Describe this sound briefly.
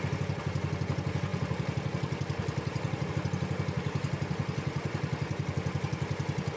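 Small outrigger fishing boat's engine running steadily, a fast, even low drone that does not change in speed.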